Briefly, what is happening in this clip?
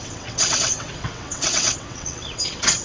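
Brown-fronted woodpecker pecking and chiselling at tree bark in irregular short bursts of rapid taps, with brief high bird chirps in between.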